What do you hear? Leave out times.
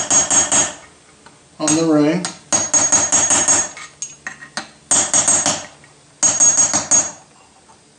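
Small hammer tapping a flathead chisel, metal on metal, in about six quick runs of rapid light strikes with a few lighter scattered taps between, driving a snap ring around its groove on an air pump's clutch hub to make sure it is fully seated.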